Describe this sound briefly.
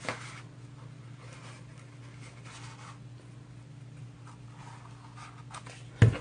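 Scissors cutting a circle out of a sheet of white craft foam: faint, scattered snips and scrapes.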